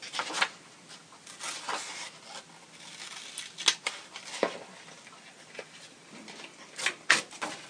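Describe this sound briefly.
Scissors cutting through an old book page: a series of separate, irregularly spaced snips with paper rustling between them.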